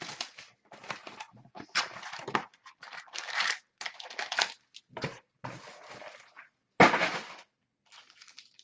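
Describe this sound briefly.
Crinkling and tearing of a trading-card box and its foil pack wrappers being opened and handled by hand, in irregular bursts of rustling with short sharp crackles.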